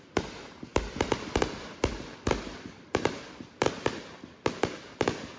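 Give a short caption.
Consumer aerial fireworks firing in rapid succession.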